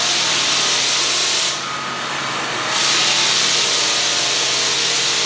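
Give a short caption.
Walk-behind drum floor sander with dust bag, its motor running steadily while the sanding drum hisses across a hardwood floor being sanded before its finish coat.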